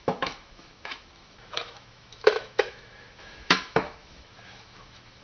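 Freeze-dryer food trays being handled and set down: a series of sharp clinks and knocks, about eight in all, irregularly spaced.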